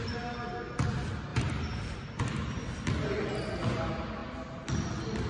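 Basketball bouncing on a hardwood gym floor in play, sharp thuds about once a second, with players' voices calling out around it, echoing in an indoor gym.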